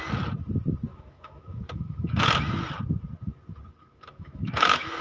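Cordless impact wrench hammering in three short bursts, each under a second and about two and a half seconds apart, as it loosens bolts on the cylinder head of a Toyota 2KD diesel engine.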